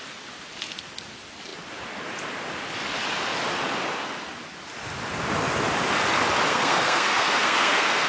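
Sea waves breaking on a shingle beach, in two long swells of surf, the second louder.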